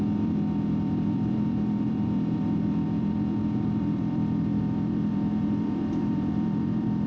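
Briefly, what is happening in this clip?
Cabin drone of a Boeing 777-200's Pratt & Whitney PW4000 turbofans at climb power, mixed with the rush of airflow, heard inside the cabin. A steady low hum with a few held tones over an even rush, unchanging throughout.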